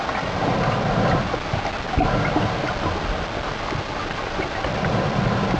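Underwater ambient noise picked up by a camera in a dive housing: a steady hiss sprinkled with faint clicks and crackles, with one sharper click about two seconds in.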